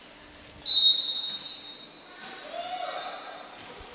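A referee's whistle blown once: a single steady high note about a second long, starting about a second in. Fainter crowd and court sounds echo in a large gym.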